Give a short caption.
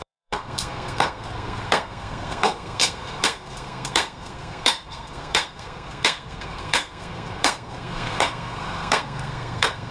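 Hand hammer striking red-hot steel from a broken chainsaw bar on a cylindrical post anvil.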